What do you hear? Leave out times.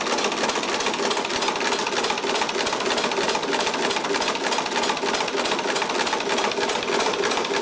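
Homemade two-stage compressed air engine, built from an old two-stage air compressor, running steadily with a fast, even mechanical clatter. The clatter comes from heavy valve springs rattling the valves against the cams.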